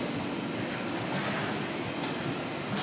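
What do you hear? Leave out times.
Steady noise of factory production-line machinery running.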